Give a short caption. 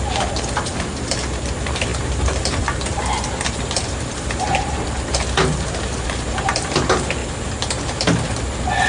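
Rain dripping: irregular drops tapping on nearby surfaces as scattered sharp clicks, over a steady low hum.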